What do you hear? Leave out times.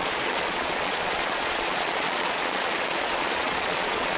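Hot-spring water rushing and splashing down a small rocky cascade, a steady, even rush.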